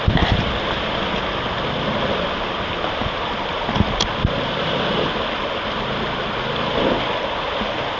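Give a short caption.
Shallow river water rushing and splashing steadily around a small motorcycle as it is ridden through the river, its engine running under the water noise.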